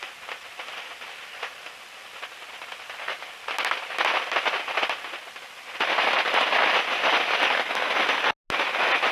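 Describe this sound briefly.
Crackling, hissing noise on the biplane's headset intercom feed, thin and without any low rumble.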